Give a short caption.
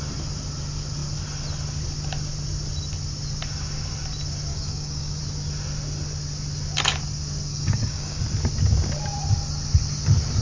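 Steady high-pitched drone of a cicada chorus over a low steady hum.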